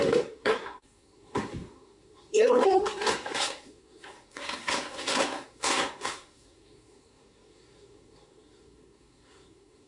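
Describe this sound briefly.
Handling noises of ingredients going into a Thermomix bowl.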